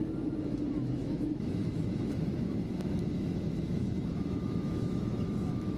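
Boeing 737-400 cabin noise on final approach: a steady, loud rush of airflow and engine sound heard from a window seat over the wing, with the flaps extended. The sound shifts slightly about one and a half seconds in, and a faint high steady whine comes in during the second half.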